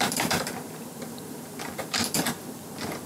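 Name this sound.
computer keyboard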